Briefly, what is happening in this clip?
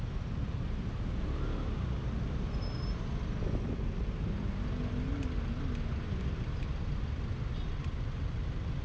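Road traffic heard from a moving scooter: a steady rumble of nearby car, jeepney and motorcycle engines around the rider.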